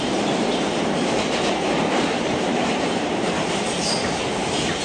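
Steady running noise of a New York City subway car in motion: wheels on the rails and the car's body, heard from inside the car. A brief high squeak sounds about four seconds in.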